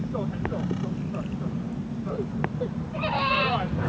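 A young child's high, wavering squeal lasting about a second, near the end, over steady low background noise.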